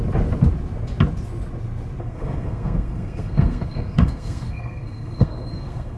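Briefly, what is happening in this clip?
Scattered knocks and clunks inside a JR East 211-series commuter train car, about seven in all.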